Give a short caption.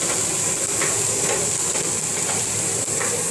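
Puffed rice making machine running with a steady hiss, dotted with many small irregular crackling ticks of rice grains tumbling in its rotating mesh sieve drum.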